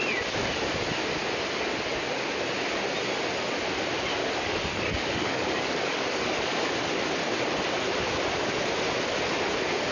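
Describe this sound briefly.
Steady wash of Gulf surf breaking along the beach, heard from high above.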